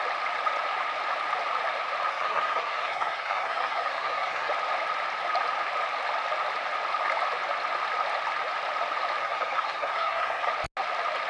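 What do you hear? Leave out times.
A small burn running steadily over stones with a constant gurgle.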